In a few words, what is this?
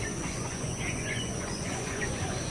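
birds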